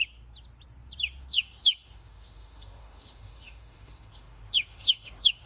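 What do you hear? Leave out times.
Baby chicks peeping: short, high, falling peeps, often in quick runs of three to five, over a faint low hum.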